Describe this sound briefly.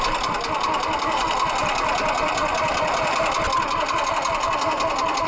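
A small fishing boat's engine running steadily, with a few sharp knocks over it.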